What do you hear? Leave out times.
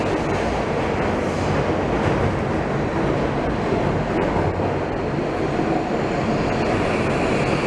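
R160B Siemens subway car running at speed, heard from inside the car, with a steady rumble and hum.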